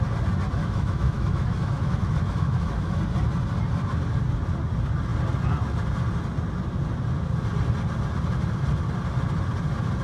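Airport people-mover train running along its guideway, heard from inside the car as a steady low rumble while it pulls into a station.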